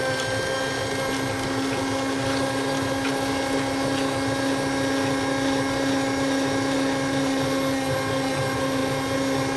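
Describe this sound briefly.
Electric meat grinder's motor running with a steady hum as its auger grinds chocolate hazelnut wafer bars.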